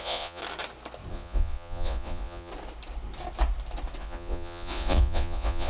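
Handling a small cardboard box: scattered light taps and clicks of fingernails against the carton, with dull bumps about one and a half seconds in and again near four and a half seconds in as it is set back into the shipping carton.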